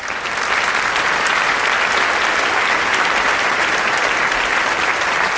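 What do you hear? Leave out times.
The marimba's final low notes fade out.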